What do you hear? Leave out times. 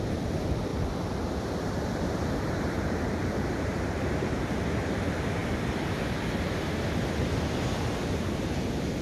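Ocean surf breaking on a sand beach: continuous wave noise, its hissing wash fading and building again a few times as waves break and run up the sand.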